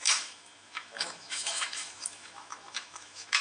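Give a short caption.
Irregular small clicks and light scrapes of plastic and thin sheet metal as a slim laptop DVD drive is handled and worked by hand.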